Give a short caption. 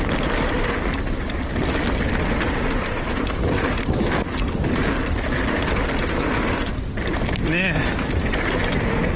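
Mountain bike rolling fast down a dirt trail: a steady rush of wind on the microphone mixed with tyre and trail noise, without a break.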